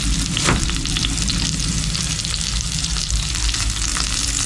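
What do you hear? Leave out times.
Pork slices frying in hot oil in a square pan on a portable gas stove: a steady sizzle full of fine crackles over a low steady rumble.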